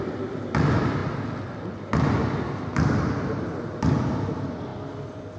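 A basketball bounced four times on a wooden gym floor, about a second apart, each thud echoing through the large hall: a shooter's dribbles before a free throw.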